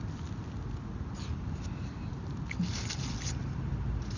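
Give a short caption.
Gloved hands rustling and scraping in loose garden soil while setting tulip bulbs into a bed, in a few short scratchy bursts over a low steady rumble.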